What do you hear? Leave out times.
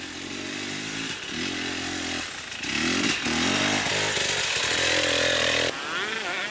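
Enduro dirt bike engine revving, its pitch rising and falling as it rides.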